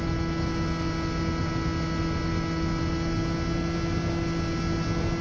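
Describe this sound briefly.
RC flying wing's motor and propeller running at steady cruise throttle, heard from the onboard camera as a loud, even droning whine, with wind rushing past the airframe underneath.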